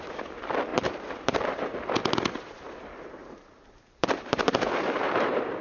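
Funke Funkenweide 25-shot, 30 mm firework battery firing: sharp bangs of shells going off, singly in the first second and in quick clusters about two seconds in and again about four seconds in. Between the bangs there is a fizzing crackle from the gold willow stars trailing down, which fades near the end.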